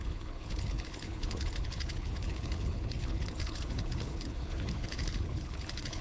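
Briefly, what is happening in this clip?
Gravel bike coasting down a dirt track: a steady rush of wind over the microphone with the rolling rumble of its 650b × 2.1 knobby tyres on packed dirt, and frequent short rattles and knocks from the bike over bumps and loose gravel.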